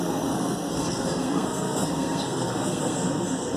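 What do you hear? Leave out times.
Steady running noise inside a moving Metro Red Line subway car: the even rumble and rush of the wheels on the rails and the car's running gear.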